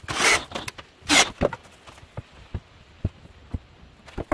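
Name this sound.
mallet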